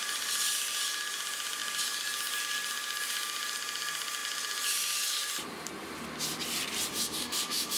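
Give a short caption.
Bench belt sander running with a thin wooden strip pressed against its belt: a steady whine over sanding hiss.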